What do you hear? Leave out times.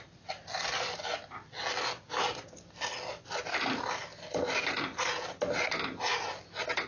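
A metal ladle stirring thick blended lentil soup in a stainless steel pot.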